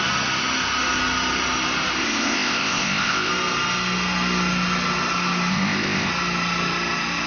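Mercedes E220 CDI's four-cylinder diesel engine running with the car on a chassis dynamometer, its wheels turning the rollers: a steady whirring drone that drops slightly in pitch about three seconds in.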